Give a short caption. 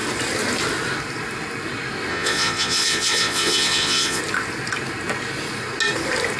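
A bamboo spatula stirring mutton in watery tomato gravy in an aluminium pot.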